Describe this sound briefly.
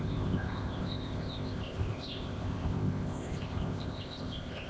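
Birds chirping in short, quick notes over a steady low rumble.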